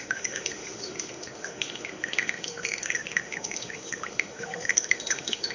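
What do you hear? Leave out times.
Brewed coffee dripping and trickling from a flannel drip filter into a ceramic mug, a rapid, irregular patter of small drips.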